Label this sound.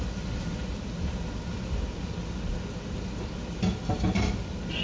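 frying food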